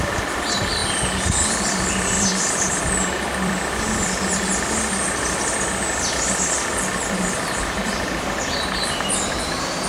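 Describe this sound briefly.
Tropical forest ambience: many birds chirping and whistling over a steady high insect trill.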